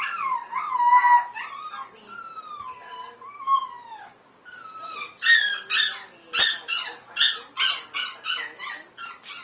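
Six-week-old Pomsky puppy whining and yipping. Drawn-out high whines slide down in pitch in the first half, then a quick run of short high yips comes at about three a second.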